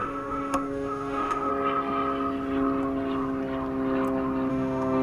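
Steady drone of a distant engine holding an even pitch, with a few faint sharp ticks, the clearest about half a second in.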